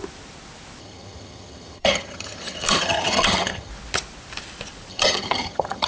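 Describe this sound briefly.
Handling a plastic tub of mini Oreos: scattered rustles and light taps on the packaging.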